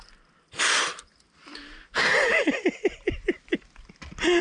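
A man's breathy vocal sounds: a hard exhale about a second in, then a quick run of short breathy bursts of voice, and a brief voiced sound near the end.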